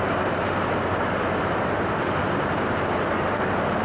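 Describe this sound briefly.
Ship's engine running with a steady low hum under a constant noisy rush.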